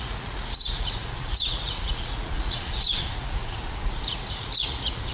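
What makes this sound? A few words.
bird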